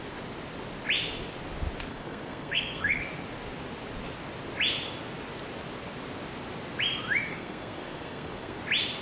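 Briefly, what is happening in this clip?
A bird calling a regular, unhurried phrase: one sharply rising whistled note.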